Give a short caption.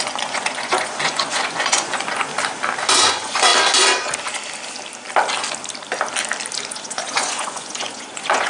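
Wooden spatula stirring shell pasta into bubbling tomato sauce in a nonstick pan: irregular scrapes and soft clicks over a steady sizzle.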